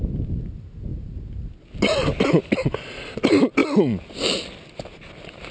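A person coughing and clearing the throat close to the microphone in several short bursts, some falling in pitch, mixed with knocks as the camera is handled. A low rumble of rubbing and wind on the microphone comes first.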